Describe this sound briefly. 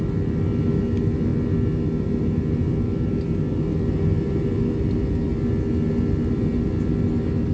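Airliner cabin noise while taxiing: the jet engines run at low power as a steady drone with several held tones, with no rise in pitch.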